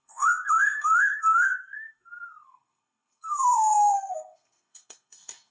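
African grey parrot whistling: four quick rising whistles in a row, a short falling note, then one long whistle sliding down in pitch, with a few faint clicks near the end.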